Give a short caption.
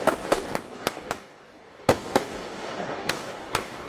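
Consumer barrage cakes (Primed Pyrotechnics) firing.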